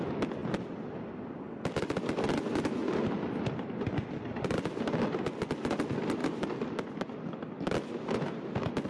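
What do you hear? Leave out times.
Castillo fireworks display by Pirotecnia Caballer: a loud, dense, unbroken barrage of aerial shell bursts and crackle.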